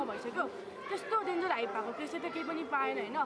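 Only speech: a woman talking steadily into an interview microphone.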